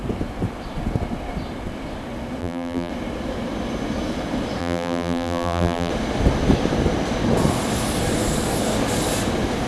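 SEPTA Silverliner IV electric multiple-unit railcar passing close by, with a steady rumble and its wheels knocking over the track. It grows louder through the middle, and there is a high hiss near the end.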